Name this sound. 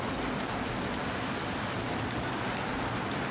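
rain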